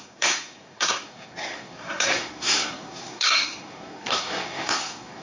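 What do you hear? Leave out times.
Hand hammer forging red-hot steel held in tongs on a 200-pound block anvil of three welded 2-inch mild steel plates.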